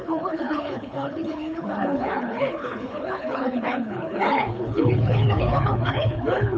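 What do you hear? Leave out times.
Several people chattering at once, with no single voice standing out.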